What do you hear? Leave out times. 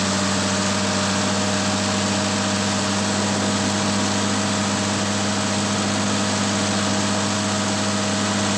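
Massey Ferguson 399 tractor's six-cylinder diesel engine running steadily while driving.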